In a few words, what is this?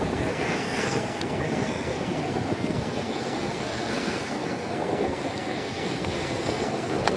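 waves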